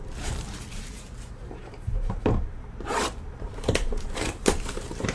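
Shrink wrap being torn and crinkled off a cardboard box of trading cards, with the box being handled: a series of short, irregular rustling tears.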